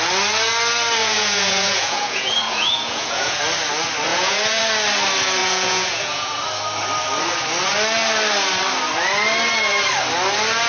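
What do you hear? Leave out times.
Chainsaw carving a block of ice.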